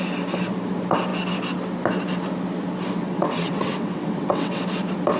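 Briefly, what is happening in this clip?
Stylus tip tapping on an iPad's glass screen while handwriting.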